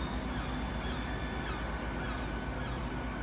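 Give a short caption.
Low, steady rumble of a departing diesel multiple unit's engine fading into the distance.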